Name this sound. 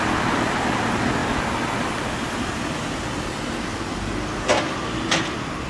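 motorcycle engine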